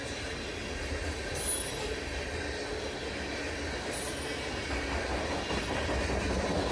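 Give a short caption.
Freight train rolling past: a continuous rumble of steel wheels on rail that swells and eases several times, with faint high-pitched wheel squeal over it.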